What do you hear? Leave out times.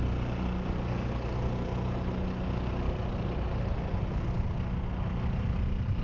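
Diesel engine of an ALn 663 railcar running as the railcar approaches slowly along the track.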